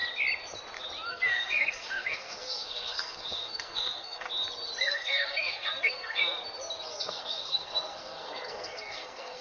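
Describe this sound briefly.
Small birds chirping and twittering.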